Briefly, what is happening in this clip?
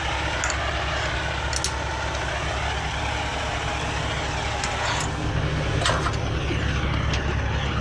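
Semi truck's diesel engine idling steadily, with a few scattered light clicks and taps close by.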